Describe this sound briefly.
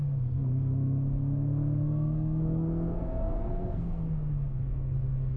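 Turbocharged Mazda Miata four-cylinder engine under hard acceleration on a test pull.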